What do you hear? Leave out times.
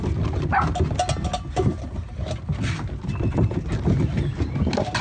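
Golden retriever puppies scrambling on a wooden deck, with repeated sharp clanks and knocks of a small metal bucket being carried, dragged and bumped by a puppy.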